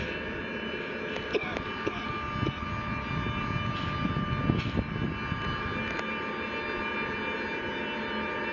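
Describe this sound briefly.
LKAB IORE electric locomotive moving slowly past, its traction equipment giving a steady whine of several high tones over a low rumble of wheels on rail.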